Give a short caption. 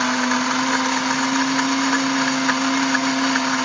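Pampered Chef Deluxe blender running, blending a thick paste of roasted hazelnuts and cocoa into a smooth spread.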